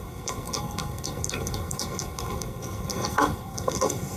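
Light, irregular clicks and taps of small plastic toy figures and toy food being handled and set down on a hard floor, with one louder tap about three and a half seconds in.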